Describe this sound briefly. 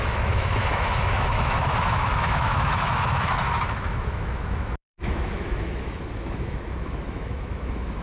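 Dutch NS electric passenger trains running by on the line.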